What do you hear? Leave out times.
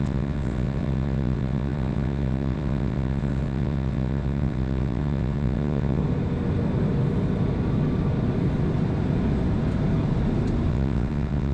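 Jet airliner's engines running at low taxi power, heard inside the cabin as a steady rumble with a constant whine.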